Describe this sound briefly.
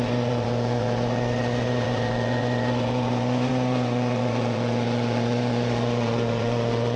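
Small gasoline engine running at a constant high speed, held at full throttle, which the rider puts down to a throttle stuck wide open.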